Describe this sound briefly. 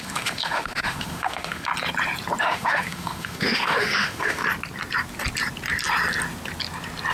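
A Doberman chewing and crunching through a whole raw chicken with feathers on, in a rapid run of sharp crunches.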